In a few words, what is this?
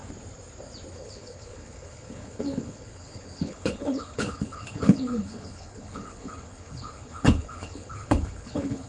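insect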